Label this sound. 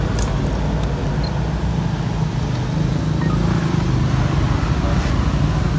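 engine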